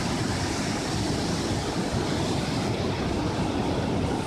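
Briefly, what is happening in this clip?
River in white-water torrent rushing through a narrow stone-walled channel, a loud, steady roar of churning water.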